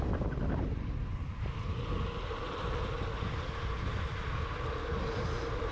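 Wind buffeting the microphone of a bicycle-mounted camera while riding, a steady low rumble with a constant hum from the moving bike underneath.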